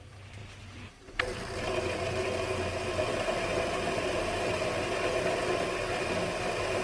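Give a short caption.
A few light metallic clicks from a crank handle being handled on a steel spindle.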